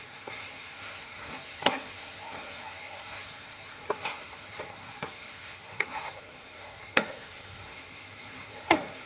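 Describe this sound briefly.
Wooden spatula stirring and turning sliced bitter gourd in a frying pan, with frequent irregular knocks and scrapes against the pan over a steady low sizzle of the vegetables sautéing.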